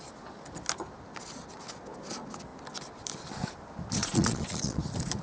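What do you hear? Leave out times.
Scattered clicks and scrapes of a utility knife, steel rule and cut strip of Flashband being handled on a plywood board.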